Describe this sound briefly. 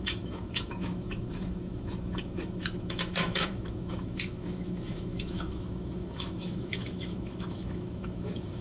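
A person chewing food close to the microphone.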